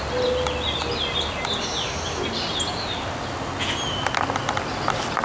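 Outdoor ambience with several small birds chirping in quick, high runs of notes, then a few sharp clicks near the end.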